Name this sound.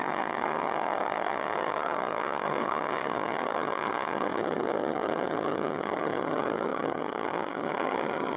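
jet airliner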